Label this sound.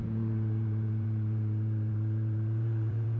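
car engine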